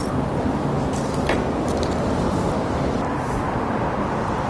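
Steady background hum with a few faint, short clicks and taps, one a little after a second in, from a filleting knife working along a red snapper's bones on a wooden cutting board.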